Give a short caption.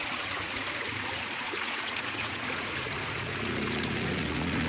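Shallow stream running over rocks and pebbles, a steady babbling rush of water.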